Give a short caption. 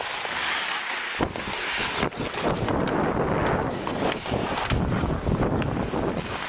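Ice hockey skates scraping and carving across the ice, heard close up from a player's helmet camera, with frequent sharp clacks of sticks and puck and a few brief shouts.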